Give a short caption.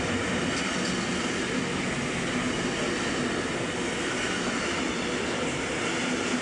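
Long intermodal freight train hauled by an electric locomotive passing close by.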